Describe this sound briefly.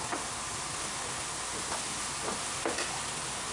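Meat and mushroom sauce sizzling steadily in a frying pan over a gas flame.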